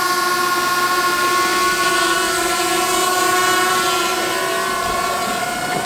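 A steady, held droning tone with overtones that eases off slightly near the end.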